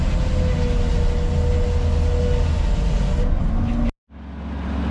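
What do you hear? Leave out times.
Circle sawmill machinery running steadily, heard from inside the sawyer's cab, with a faint tone that drifts a little in pitch.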